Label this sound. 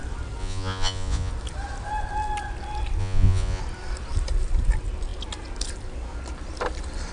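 rooster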